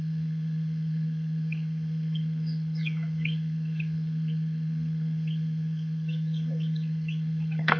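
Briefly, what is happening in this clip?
Newly hatched Light Brahma chicks peeping inside an egg incubator.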